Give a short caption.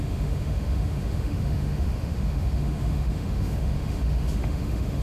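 Steady low rumble inside an Airbus A380's cabin as it taxis on the ground, with a low hum that comes and goes.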